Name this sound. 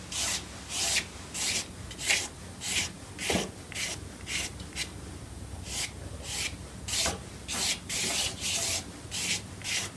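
toothbrush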